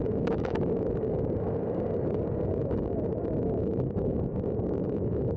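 Storm wind buffeting the microphone and heavy seas breaking over a fishing boat's open deck: a loud, steady rush, with a sharper splash under half a second in.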